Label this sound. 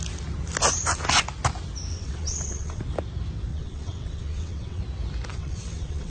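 bird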